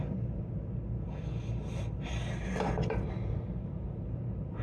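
Breathing close to the microphone, with three quick, sharp clicking taps close together just under three seconds in.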